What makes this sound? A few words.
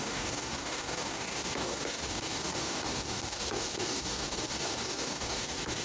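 wood chopping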